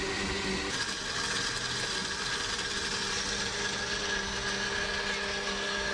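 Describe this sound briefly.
Electric countertop blender running steadily, crushing ice and watermelon into a smoothie.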